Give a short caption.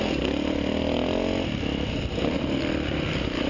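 Honda XR500's single-cylinder four-stroke engine being ridden hard on a dirt track, its pitch rising and falling repeatedly as the rider opens and shuts the throttle through the gears. Heavy wind rush on the helmet-mounted camera runs under it.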